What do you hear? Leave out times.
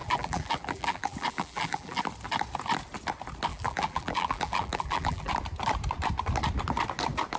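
Hooves of two walking horses, among them a Tennessee Walking Horse gelding, clip-clopping on a paved road: a steady, rapid patter of hoofbeats.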